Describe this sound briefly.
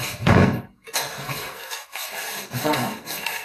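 A metal spoon clinking and scraping in a small stainless steel saucepan of syrup.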